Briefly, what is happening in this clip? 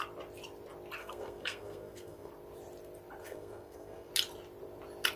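A man chewing raw sliced fish and webfoot octopus, with many small clicks and three short hums: the first rising.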